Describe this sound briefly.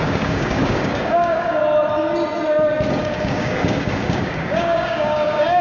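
Basketball being dribbled on a gym floor amid shouting voices echoing in the hall.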